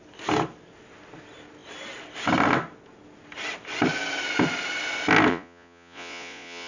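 Cordless drill boring a knob hole through a cabinet door. It runs in short bursts, then in two longer steady runs of about a second each, with the motor's whine held steady.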